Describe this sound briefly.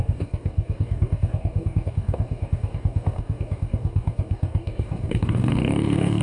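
A single-cylinder ATV engine idling with an even chugging beat.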